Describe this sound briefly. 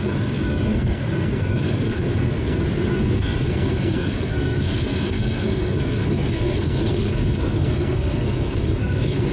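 Loaded coal hopper cars rolling past at a grade crossing, a steady heavy rumble of steel wheels on the rails with a faint steady high-pitched tone above it.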